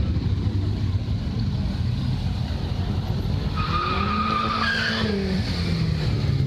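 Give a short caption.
Motorcycle and car engines running at close range.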